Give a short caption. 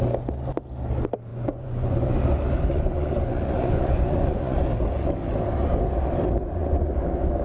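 Steady low rumble of wind buffeting and road noise picked up by a GoPro on a moving bicycle, with car traffic alongside.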